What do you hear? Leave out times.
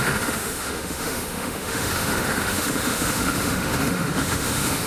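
Onboard running noise of a Yokomo DIB 1/10-scale RC drift car, picked up by a camera mounted on its body: a steady whir and rumble from its brushless motor, drivetrain and tyres that dips briefly a few times.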